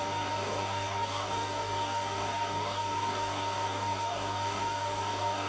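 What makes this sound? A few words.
water pump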